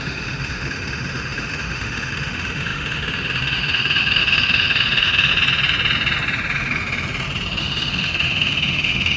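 HO scale model steam locomotive and freight cars running past on the layout's track, a steady rolling sound of wheels on rails. It grows louder as the locomotive passes closest, about three and a half to five and a half seconds in, then eases a little as the string of cars rolls by.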